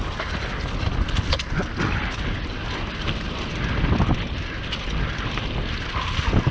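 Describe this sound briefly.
A mountain bike being ridden: steady wind rush on an action camera's microphone with rolling noise, and scattered knocks and rattles from the bike as it goes over bumps.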